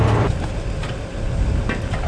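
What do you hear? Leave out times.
Semi truck engine running steadily, heard from inside the cab while driving.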